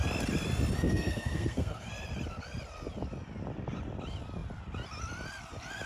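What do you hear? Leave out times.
Kyosho Turbo Optima electric RC buggy with a Tamiya Superstock RZ brushed motor, its motor whine sweeping up and down in pitch again and again as it accelerates and slows around the laps, with bursts of low rumble underneath.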